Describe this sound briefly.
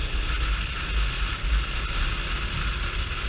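Onboard sound of a kart at racing speed: wind buffeting the camera microphone with a steady loud rush and hiss, the kart's engine faintly heard underneath, its pitch shifting slowly with speed.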